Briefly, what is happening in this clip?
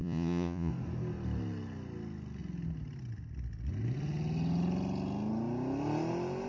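2021 Audi RSQ8's twin-turbo 4.0 V8 through an Akrapovic valved exhaust with VF Engineering tuning, revved in short sharp blips from idle. Four revs come with the exhaust valves closed.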